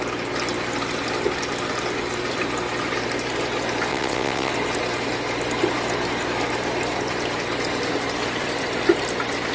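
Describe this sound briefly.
Aquarium water running steadily, a quiet continuous trickle from the tank's filter circulation, under a low steady hum, with a few faint ticks.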